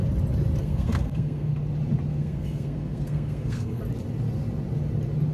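Steady low hum and rumble inside an airliner cabin after landing, settling into an even hum about a second in, with a few light clicks and knocks.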